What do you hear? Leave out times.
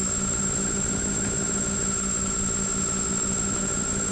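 The twin electric motors and propellers of a Multiplex Twinstar 2 model plane droning steadily in flight, over the rush of wind on the onboard microphone.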